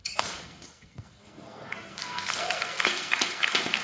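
A badminton racket strikes the shuttlecock with a sharp crack about half a second in, followed by a dull thud. From about two seconds on, spectator crowd voices rise into cheering and chatter as the rally ends.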